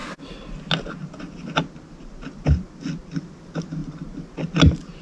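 Scattered light clicks and taps of aluminum fuel-pump plates, diaphragms and gaskets being handled and set onto a carburetor, with one louder knock near the end.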